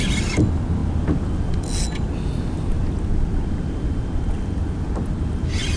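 Daiwa Capricorn spinning reel being cranked in short spells, a fine high whirr at the start and again near the end, over a steady low rumble of wind and water on the microphone.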